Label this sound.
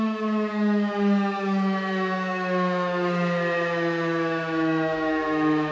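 civil defense siren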